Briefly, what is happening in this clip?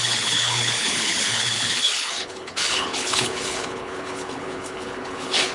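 Angle grinder fitted with a rotary cutter bit, running with a high whine as it carves into a wooden board.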